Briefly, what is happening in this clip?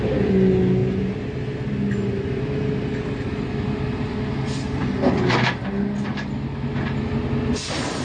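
Engine of heavy work equipment running, its pitch dropping and shifting as the throttle changes.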